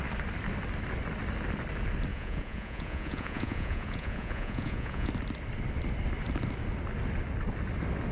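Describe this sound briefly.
Wind rushing over the microphone of a mountain bike riding down a dirt trail, with the low rumble of the tyres and small knocks from the bike over bumps.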